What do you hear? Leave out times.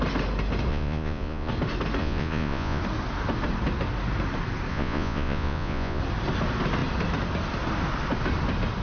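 Double-stack container freight train.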